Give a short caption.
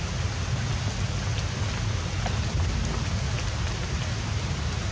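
A steady, even outdoor hiss with a low rumble underneath and a few faint ticks.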